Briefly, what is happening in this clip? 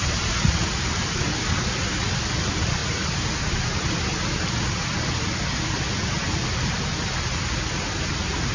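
Steady hiss with a low rumble beneath it, even throughout, with no animal calls or other distinct sounds.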